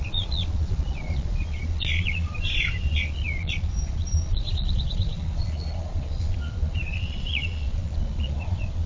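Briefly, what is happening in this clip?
Hens clucking and giving short calls, scattered through, over a steady low rumble.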